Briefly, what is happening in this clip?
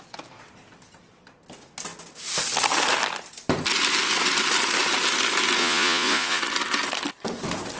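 Cut hard-candy pieces rattling and clattering in a slotted plastic container as it is shaken to sift off the candy dust and crumbs.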